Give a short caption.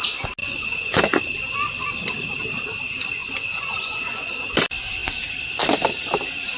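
A steady, high-pitched insect chorus, with scattered sharp clicks and snaps from fig-tree branches and figs being handled and plucked.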